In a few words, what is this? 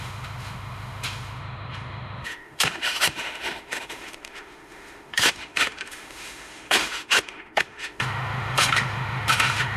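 shovel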